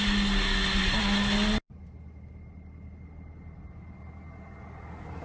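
Motorcycle engine running at a steady speed under loud wind noise, cutting off abruptly about one and a half seconds in. It is followed by the much quieter, steady low road rumble heard inside a moving car, with a faint thin high tone.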